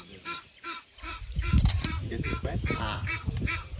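Ducks on the waterhole calling repeatedly. A low rumble sets in about a second in, with two sharp knocks a little under two seconds in as the loudest moment.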